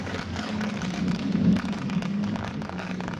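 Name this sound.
firecrackers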